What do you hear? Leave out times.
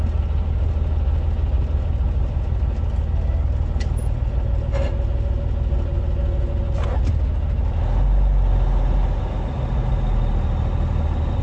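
Semi truck's diesel engine running, heard inside the cab: a steady low rumble.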